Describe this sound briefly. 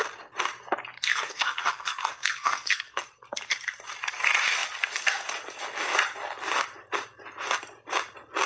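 Close-miked crunching and chewing of frozen layered ice: a dense, rapid run of crisp cracks as mouthfuls of hard ice are crushed between the teeth.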